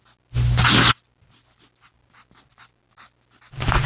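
Pen scribbling on paper: one short scratchy stroke about half a second long, starting about half a second in, followed by a few faint ticks.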